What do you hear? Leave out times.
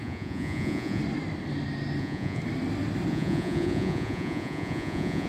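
Refuse collection lorry's diesel engine running as it creeps along the street, a low steady rumble with a thin high whine wavering above it.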